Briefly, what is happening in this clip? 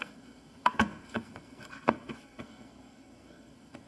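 Hard plastic clicks and knocks from a BMW E46 corner light (front turn-signal unit) being worked and pressed into its slot beside the headlight, its tabs seating into the headlight housing. The clicks come irregularly.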